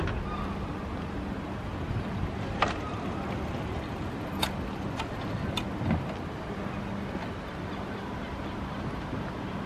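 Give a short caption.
Outdoor city ambience.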